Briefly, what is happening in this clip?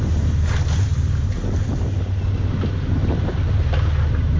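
Sportfishing boat's inboard engines running, a steady low drone, with wind buffeting the microphone. Water churns and splashes at the stern now and then.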